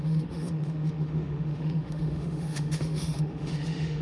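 1993 Leaf baseball cards handled in a stack, the top card slid off to reveal the next: faint card rustles and a few soft flicks, mostly in the second half, over a steady low hum.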